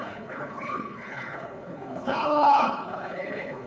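Spectators' voices near the microphone, talking and calling out, with one loud, drawn-out high-pitched shout a little past halfway.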